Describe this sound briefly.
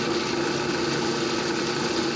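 Drill press motor running steadily while a high-speed steel twist bit bores a centre hole in a turned softwood handle.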